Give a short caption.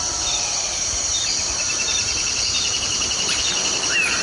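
Layered tropical rainforest ambience: a steady high insect drone.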